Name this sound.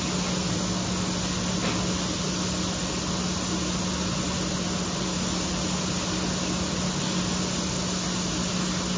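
machine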